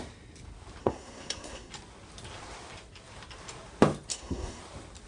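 A few light, sharp clicks and taps from a spray mop with a microfiber pad being pushed and turned on a hardwood floor, the loudest near the end, over a faint hiss.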